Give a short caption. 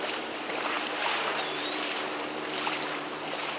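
A steady, high-pitched insect chorus, with faint irregular pattering and a few short rising chirps now and then.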